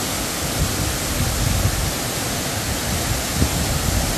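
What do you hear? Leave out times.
A tall waterfall in flood, heavy muddy water pouring down and rushing on down the channel in a steady, loud rush of noise with an uneven low rumble underneath.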